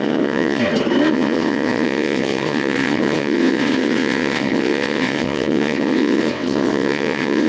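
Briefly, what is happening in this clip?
2001 Honda CR250's single-cylinder two-stroke engine revving hard under load on a steep dirt hill climb, its pitch rising and falling over and over as the throttle is rolled on and off.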